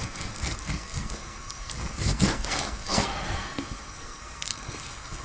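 Kitchen knife slicing raw horse meat on a wooden cutting board: irregular strokes of the blade through the meat and light taps on the board, two of them louder about halfway through.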